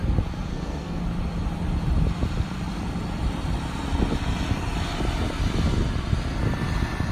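Bucket truck's engine running steadily, a continuous low drone with an uneven rumble underneath, while the hydraulics are about to raise the chip box.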